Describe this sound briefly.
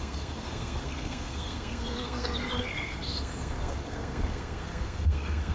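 An insect buzzing, over a low rumble on the microphone.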